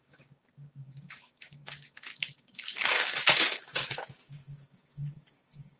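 A 14-15 Upper Deck Series 2 hockey card pack's wrapper crinkling and tearing as it is ripped open, building over a couple of seconds and loudest for about a second and a half in the middle, then a few light clicks of cards being handled.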